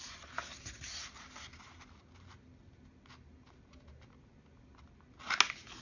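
Origami paper rustling and sliding on a tabletop as a sheet is folded, soft at first, with a sharper, louder crisp rustle about five and a half seconds in as a fold is pressed down.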